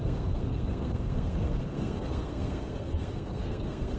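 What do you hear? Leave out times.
Wind buffeting the onboard camera microphone of an FPV model aircraft in flight: a steady low rumbling rush, with a faint steady high whine underneath.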